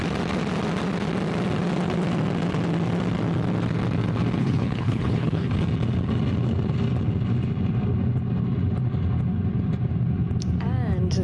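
Steady loud rumble of the Vega rocket's P80 solid-fuel first stage just after liftoff, with a hiss above it that thins out over the second half as the rocket climbs away.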